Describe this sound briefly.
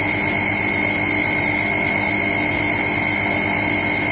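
Windshield wiper motor driving a Sherline lathe, running steadily with a whine while the lathe turns a copper rod.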